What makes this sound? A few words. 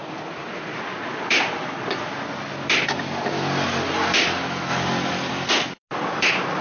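hammer on anvil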